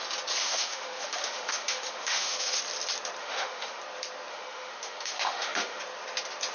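Disposable plastic piping bag crinkling in the hand as hazelnut praliné cream is squeezed out, a scattered run of small sharp crackles and taps over a faint steady hum.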